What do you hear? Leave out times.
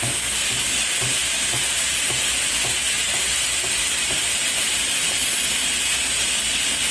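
Steady, even hiss.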